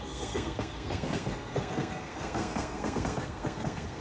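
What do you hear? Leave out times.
Siemens-propulsion R160 subway train accelerating away from the platform.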